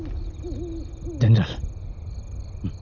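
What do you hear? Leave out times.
An owl hooting in a run of wavering hoots over faint, evenly repeated high insect chirping, as in a night ambience.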